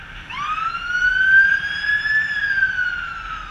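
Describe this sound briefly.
Ambulance siren on a slow wail setting.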